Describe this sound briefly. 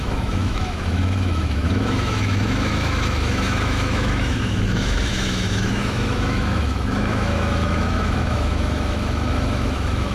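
Can-Am Outlander ATV engine running under a rider on a dirt trail, its speed rising and easing as it goes.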